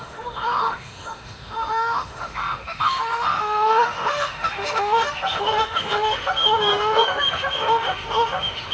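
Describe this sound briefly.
Canada geese honking repeatedly.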